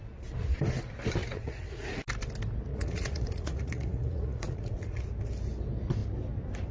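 Handling noises of a foam yoga mat and clear tape: scattered clicks and rustles, with crackly strokes of tape being pulled and snipped with scissors around the middle.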